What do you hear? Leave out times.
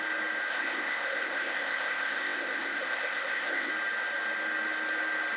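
Glowforge Pro laser cutter running a job on acrylic.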